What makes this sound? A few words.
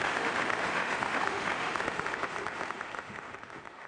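audience applause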